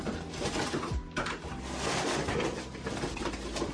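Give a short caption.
Cardboard box being opened and a white artificial mini Christmas tree pulled out of it.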